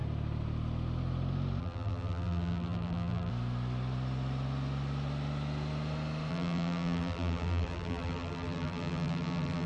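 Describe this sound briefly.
Triumph Trident 660 inline three-cylinder engine heard from the rider's seat while riding.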